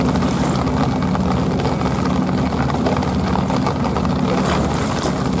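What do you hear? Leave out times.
A boat's engine drones steadily.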